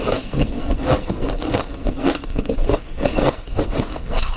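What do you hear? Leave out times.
Continuous crunching of freezer frost ice being bitten and chewed, with a spoon scraping and scooping through the frost in a plastic freezer drawer.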